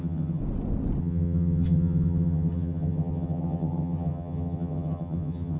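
Low rumbling ambient background, with a deeper steady drone swelling in about a second in and fading after a couple of seconds.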